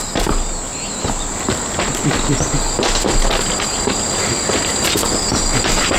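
Footsteps crunching on the gravel ballast of a railway track bed, irregular steps with a louder thud just after the start as he lands from the platform. A steady high-pitched insect drone runs underneath.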